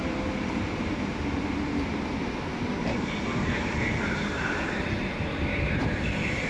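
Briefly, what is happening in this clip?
Frecciarossa 1000 (ETR 1000) high-speed electric train pulling slowly into the station.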